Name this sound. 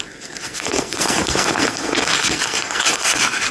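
plastic sleeve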